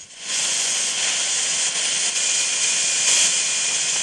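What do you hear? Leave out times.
Small portable radio giving out loud static as its tuning knob is turned.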